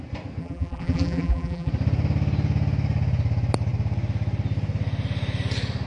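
An engine running steadily with a fast, even pulse. It swells about half a second in and eases near the end. One sharp click comes about halfway through.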